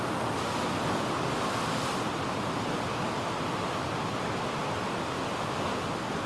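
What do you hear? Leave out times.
Heavy ocean surf breaking and washing over a rock shelf.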